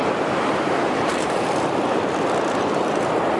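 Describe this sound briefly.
Steady, even rush of a fast-flowing river's current and rapids around an inflatable boat.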